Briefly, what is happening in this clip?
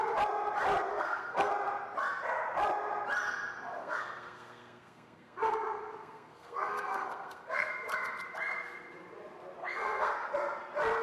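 Dogs vocalizing as they play-wrestle: excited barks and yips in repeated bouts.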